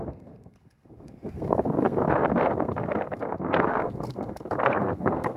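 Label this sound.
wind noise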